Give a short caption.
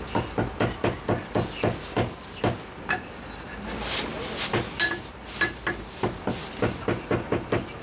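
Chinese cleaver chopping marinated meat on a thick round wooden chopping block.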